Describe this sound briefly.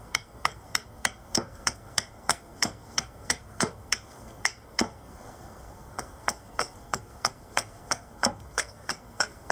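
Hatchet chopping the sides of a cherry plum spoon blank.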